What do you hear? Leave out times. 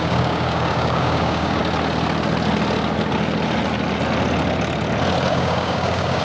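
Engines of a column of military vehicles, tracked armoured vehicles and a KamAZ truck, running steadily as they drive past one after another. The engine note changes as one vehicle gives way to the next.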